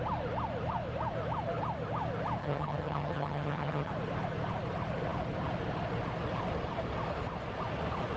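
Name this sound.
siren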